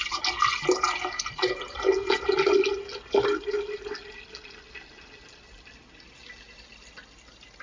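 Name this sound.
pouring liquid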